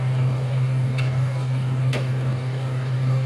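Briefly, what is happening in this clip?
A metal spoon stirring and scraping macaroni in a metal kadhai on a lit gas stove, with some sizzling and occasional sharp clinks of the spoon against the pan. A steady low hum sits under it throughout.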